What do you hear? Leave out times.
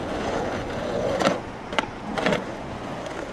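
Skateboard pops, landings and wheel clacks on concrete, in several clusters of sharp knocks, over a steady wash of sea waves and wind.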